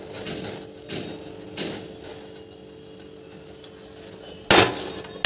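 A round metal cake tin full of batter knocked down hard on the counter twice, sharp knocks about three-quarters of a second apart near the end. Tapping the tin like this settles the batter and knocks out air bubbles before baking.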